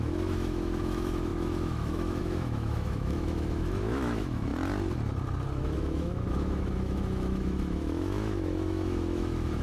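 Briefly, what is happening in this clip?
Dirt bike engine running continuously under load, its pitch rising and falling as the throttle opens and closes.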